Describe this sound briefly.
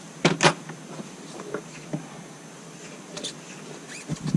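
Cordless drill driving a screw into a wooden chopping block.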